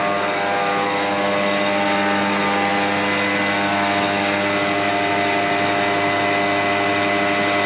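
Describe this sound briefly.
Small electric blower on a homemade tire-to-syngas rig running steadily, giving an even whining hum.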